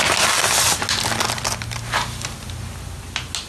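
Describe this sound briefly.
Plastic bag of shredded cheese crinkling as it is handled and opened.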